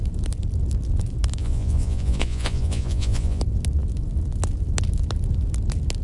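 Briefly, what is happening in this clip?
Wood fire burning in a fireplace, crackling continuously with many irregular small snaps and pops over a steady low rumble.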